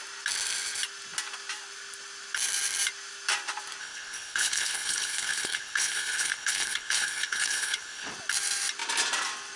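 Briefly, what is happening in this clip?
Electric arc welding of 2 mm mild steel sheet onto a grass topper's frame.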